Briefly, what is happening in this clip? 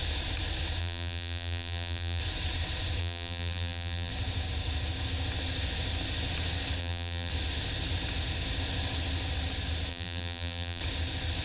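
Piper Warrior's four-cylinder Lycoming engine and propeller droning steadily inside the cabin on final approach.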